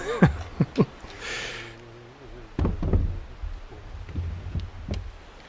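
Folding wooden chair knocking and scraping on a wooden deck as it is pulled out and sat in at a small wooden table. A cluster of knocks comes about three seconds in, with a few lighter ones near the end.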